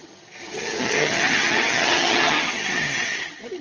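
Countertop blender running, blending broccoli sprouts with water and lemon juice. The motor starts low, rises in pitch to full speed about a second in, then winds down near the end.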